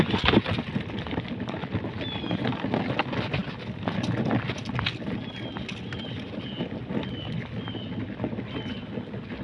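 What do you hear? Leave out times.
Footsteps of a person walking on pavement.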